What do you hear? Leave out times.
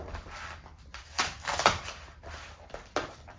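Scissors slicing and scraping along the tape of a polystyrene foam shipping box, with the packaging rustling and clicking in irregular bursts.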